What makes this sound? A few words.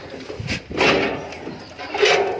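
chicken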